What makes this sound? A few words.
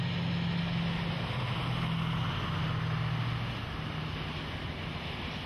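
freight train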